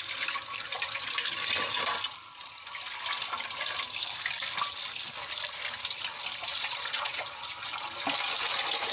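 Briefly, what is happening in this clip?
Hands scrubbing tilapia in salt in a metal bowl: rapid, gritty rubbing strokes.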